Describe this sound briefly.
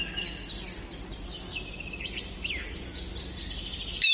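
Songbirds chirping and calling in short, quick notes that glide up and down.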